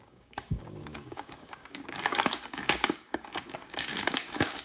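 Thin clear plastic packaging, the bag and blister tray around an action figure, crinkling and crackling as it is handled. It starts quiet with a soft knock about half a second in, and the crinkling turns loud and busy from about two seconds in.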